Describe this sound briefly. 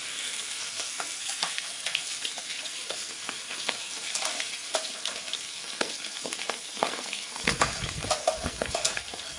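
Pieces of beef lung coated in turmeric and rice flour deep-frying in hot oil in an aluminium wok: a steady sizzle full of crackling pops. A spatula stirs through the pieces at times.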